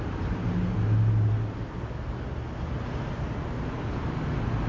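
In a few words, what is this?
traffic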